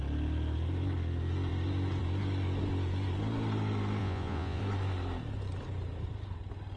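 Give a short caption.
Motorcycle engine running under load on a dirt trail.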